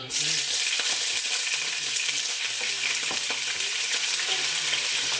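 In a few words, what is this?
frying food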